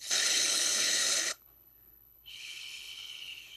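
Barbasol shaving cream aerosol can spraying foam into a plastic cup: a loud hiss lasting just over a second, then a second, quieter hiss with a faint steady whistle in it.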